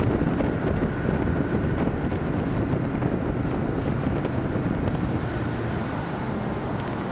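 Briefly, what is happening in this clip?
Land Rover Defender driving on a wet road, engine and tyre noise with wind on the microphone.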